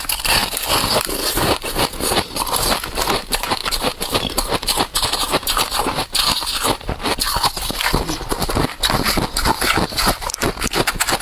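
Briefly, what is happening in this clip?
Freezer frost being bitten and chewed, picked up close: a dense, continuous run of crisp crunches and crackles.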